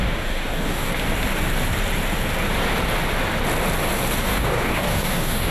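High winds of a severe storm blowing in a steady rush, buffeting the microphone with a low rumble.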